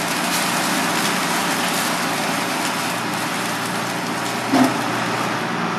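Cream sauce simmering in a frying pan over a gas flame, a steady sizzling hiss. There is a brief pitched blip about four and a half seconds in.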